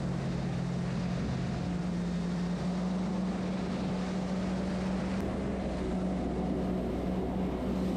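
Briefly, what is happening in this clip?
A Yamaha VX110 jet ski's four-stroke engine runs steadily under way.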